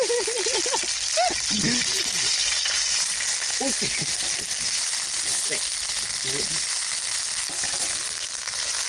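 Chopped aromatics sizzling steadily in hot oil in a stainless steel bowl over a wood fire, stirred with a long wooden stick.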